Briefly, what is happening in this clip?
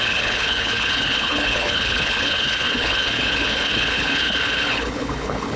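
A small electric motor whines steadily at one pitch.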